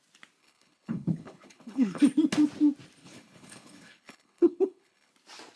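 Siberian husky vocalizing. It gives a low pitched sound about a second in, then a quick run of about five short low calls, and two more short calls near the end.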